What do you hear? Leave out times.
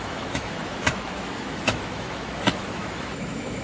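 Steady outdoor forest ambience, an even hiss with a thin high steady tone.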